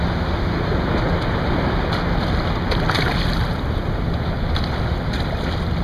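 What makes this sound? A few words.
wind and water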